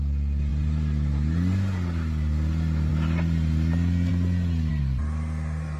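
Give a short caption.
Jeep Wrangler JK's engine pulling under load on a loose, rocky dirt climb.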